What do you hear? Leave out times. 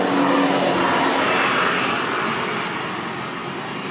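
Steady high-pitched insect drone.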